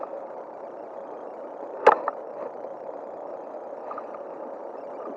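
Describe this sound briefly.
Handling sounds from a fly rod and line.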